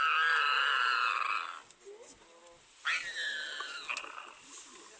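Lions snarling over a kill: a harsh, wavering snarl lasting nearly two seconds, then a second, shorter one that breaks out suddenly about three seconds in.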